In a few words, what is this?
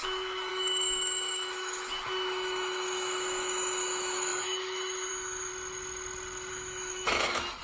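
power tool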